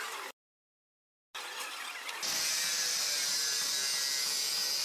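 Power grinder grinding steel: a steady, high whine with a hiss that starts about two and a half seconds in, after a moment of dead silence.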